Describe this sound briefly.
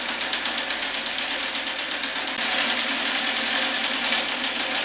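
Small engine of a Marion 91 steam shovel model running at a fast, steady beat with a hiss, driving the shovel through its digging cycle.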